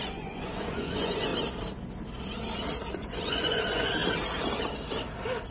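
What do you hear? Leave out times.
Electric drive motors and gearboxes of 1/10-scale RC crawler trucks whining in short spurts as the trucks climb a rock slab.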